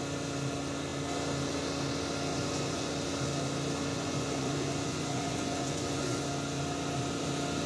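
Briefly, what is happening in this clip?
Suzuki 150 outboard motor running steadily as the boat moves across choppy sea.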